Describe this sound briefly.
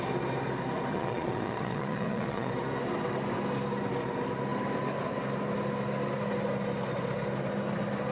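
Tractor engine running steadily as the tractor drives along, one even drone that holds its pitch throughout.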